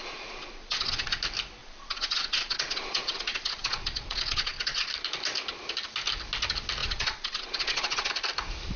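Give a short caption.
Computer keyboard typing, rapid keystrokes in runs with short pauses between them.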